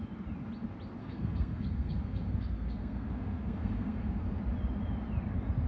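Diesel locomotive engine rumbling steadily. A bird calls over it: a run of about eight quick, high, rising notes about half a second in, and a slurred falling call about four and a half seconds in.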